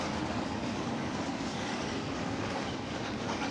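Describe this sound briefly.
A freight train's cars rolling past at steady speed, the continuous noise of steel wheels running on the rails.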